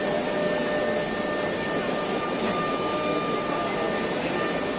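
Steady din of a busy exhibition hall with a large-format UV printer running, a faint steady whine sitting under the noise.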